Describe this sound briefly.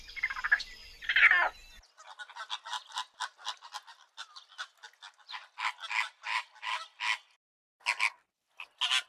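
A series of short, repeated animal calls in several runs.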